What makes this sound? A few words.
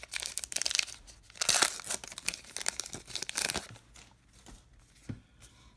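card pack wrapper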